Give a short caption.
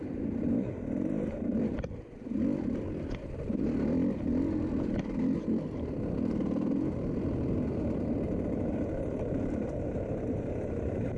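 Enduro motorcycle engine heard up close from the rider's own bike, revving up and down continually as it picks its way over rocks and water.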